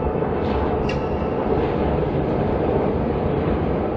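A steady low rumbling background noise with a faint click about a second in.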